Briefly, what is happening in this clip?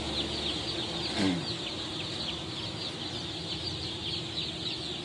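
Hundreds of ducklings in a brooder pen peeping all at once, a dense, continuous chorus of high chirps, over a steady low hum from an electric fan.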